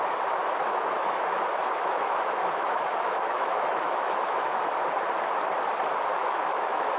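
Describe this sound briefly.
Mountain stream rushing over rocky rapids.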